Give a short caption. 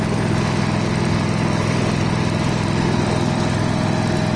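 The engine of a trailer-mounted asphalt crack-sealing machine running steadily at constant speed, with an even drone that does not change.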